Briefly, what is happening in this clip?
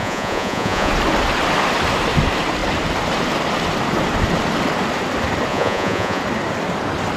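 Small sea waves washing and breaking over a rocky shore, with wind buffeting the microphone. A few brief knocks stand out.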